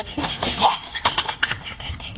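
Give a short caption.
A person laughing in quick, rhythmic pulses.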